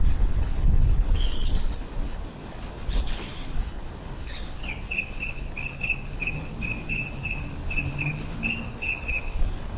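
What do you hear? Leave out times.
Small songbirds singing: scattered high chirps and two drawn-out trills.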